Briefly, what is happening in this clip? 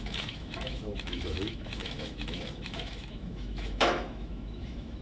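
Indistinct murmuring voices and small clattering noises from people in the room.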